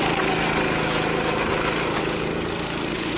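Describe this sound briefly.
Small petrol engine of a go-kart running on the track, its note rising and getting louder.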